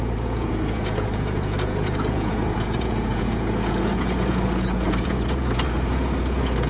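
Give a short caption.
Off-road vehicle's engine running steadily at low speed, heard from inside the cab, with a low hum under the general rattle of the cab.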